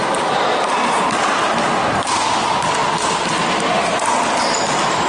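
Small rubber handball smacking against the wall and the hardwood floor several times during a rally, sharp separate hits over a steady background din of voices.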